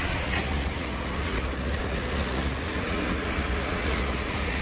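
Steady, loud rumble of a goods truck driving at highway speed, heard from inside its cab: diesel engine, tyre roar and wind, with no break or change.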